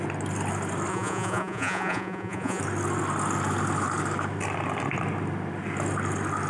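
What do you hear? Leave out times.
Distilled water squirted from a squeezed plastic wash bottle into a glass beaker, filling it in a couple of long streams, with a few soft clicks from handling the bottle.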